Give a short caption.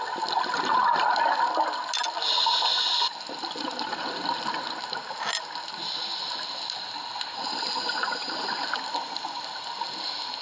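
Underwater sound picked up inside an action camera's waterproof housing.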